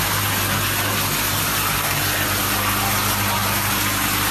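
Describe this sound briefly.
Tap water gushing steadily onto a flooded tiled floor, with a few brief splashes in the shallow water where large fish lie. A steady low hum runs underneath.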